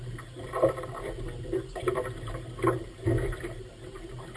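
A boat's 115 outboard motor running with a steady low hum, with water slapping irregularly against the hull in the chop.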